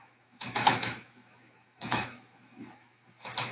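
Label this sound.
taps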